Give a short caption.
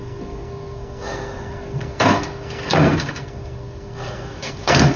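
Refrigerator door opened and shut, with sharp knocks and thuds.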